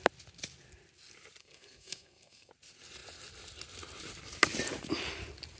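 Sweet potato vine being pulled up out of wood-chip mulch: a few sharp snaps early on, then rustling and tearing as the vine and its roots come loose, loudest about four and a half seconds in.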